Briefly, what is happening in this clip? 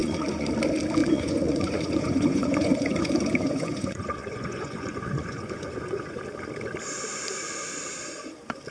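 Scuba diver breathing through a regulator underwater.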